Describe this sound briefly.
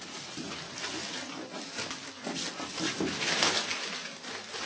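Whippet puppies crinkling and rustling newspaper as they scramble over it.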